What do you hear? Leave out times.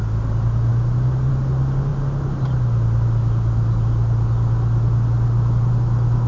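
Toyota FJ Cruiser's 4.0-litre V6 engine heard from inside the cabin as the vehicle pulls away at low speed.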